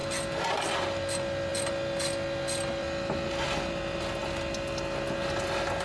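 Hand-tool work under a car: a rustling scrape about a second in and a single sharp click a little past the middle, as a drain fitting is worked with a ratchet, over a steady hum.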